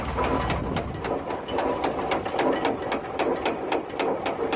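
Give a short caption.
PTO-driven straw chopper running with its rotor spinning, together with the tractor engine that drives it: a steady, loud mechanical running sound with a rapid even beat, its deep rumble fading and returning a couple of times.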